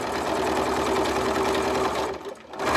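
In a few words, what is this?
sewing machine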